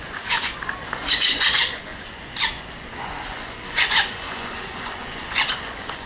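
Hand-reared lovebird chicks giving short, high squawking calls, about six in all, spaced a second or so apart, the loudest a quick run of them about one and a half seconds in.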